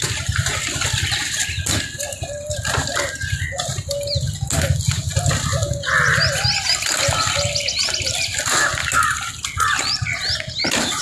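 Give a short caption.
Dry, thorny branches rustling and snapping as they are pulled and broken by hand, with sharp cracks of twigs breaking now and then.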